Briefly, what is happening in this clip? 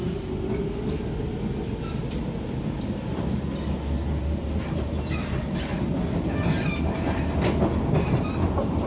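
Singapore MRT C651 train running, heard from inside the car.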